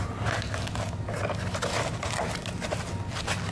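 Irregular light clicks and scrapes of hands working a motorcycle battery in its foam wrap out of its plastic tray.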